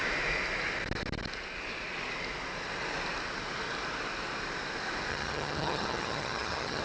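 Steady, fairly quiet outdoor background noise with wind on the microphone, a brief patter of handling clicks about a second in, and a soft thump near the end.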